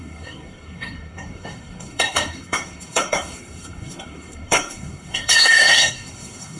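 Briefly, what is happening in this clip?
Steel trampoline leg tubes being handled and set down on a tiled floor: scattered light knocks and clinks.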